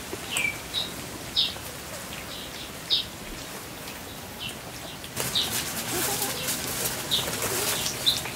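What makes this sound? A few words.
puppies eating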